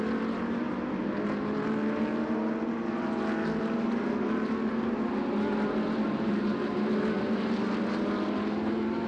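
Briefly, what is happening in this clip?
GT3 race cars at speed, several engine notes overlapping and slowly falling in pitch.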